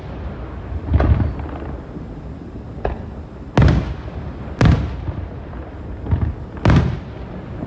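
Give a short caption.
Aerial fireworks shells bursting: about a dozen sharp booms at irregular intervals, with a crackling hiss that comes and goes between some of them.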